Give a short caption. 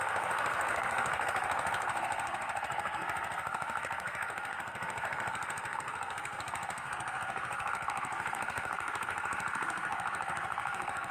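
Single-cylinder diesel engine of a two-wheel power tiller running steadily with a rapid, even firing beat, working under load as it drags a wooden leveling ladder over tilled soil.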